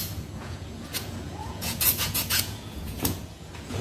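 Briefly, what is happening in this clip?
Magnet wire being wound by hand around a toroidal transformer core: irregular rubbing and scraping of the wire with scattered sharp clicks.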